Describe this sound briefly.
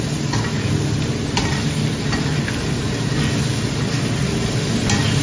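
Cut green vegetables sizzling in a hot nonstick wok as they are stir-fried with a spatula, with a few sharp clicks as the spatula knocks against the pan.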